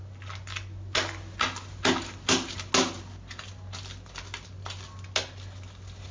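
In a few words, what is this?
slime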